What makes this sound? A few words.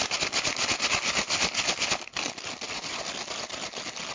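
paper bag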